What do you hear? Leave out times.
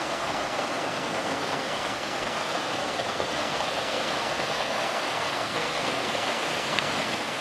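Waterfall cascading down rock steps into pools: a steady, even rush of falling water.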